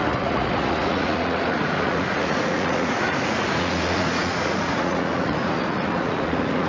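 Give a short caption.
Volvo EC 700 B high-reach demolition excavator working, its Volvo D16E diesel engine and hydraulics running steadily under load, with a steady hum over a continuous noisy drone.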